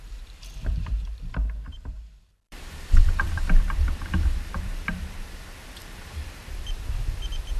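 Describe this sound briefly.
Low rumble of wind and water around a small boat, with scattered knocks and clicks while a largemouth bass is landed and handled.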